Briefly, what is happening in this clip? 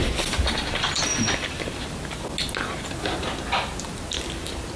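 A child eating sticky raw honeycomb: chewing and licking honey off his fingers, heard as scattered irregular clicks from the mouth and sticky fingers.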